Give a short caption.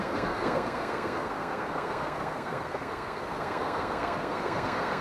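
Sea surf washing against a rocky shoreline, a steady rushing with small swells.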